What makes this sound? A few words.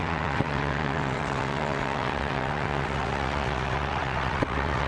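traffic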